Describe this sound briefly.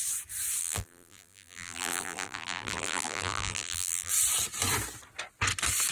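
Hands rubbing and smoothing a paper envelope pressed onto a Gelli gel printing plate, burnishing it to lift the paint print. The papery rubbing and rustling comes in irregular strokes.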